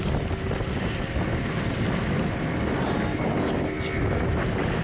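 Heavy wind buffeting the microphone on a fast-moving aluminium boat out on a choppy river, a loud, rough, steady rumble.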